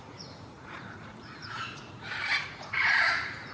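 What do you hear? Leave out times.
Amazon parrots calling loudly in harsh, squawking bouts.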